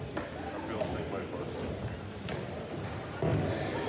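A basketball bouncing on a hardwood gym floor, several separate bounces with the loudest about three and a half seconds in, over background chatter of voices.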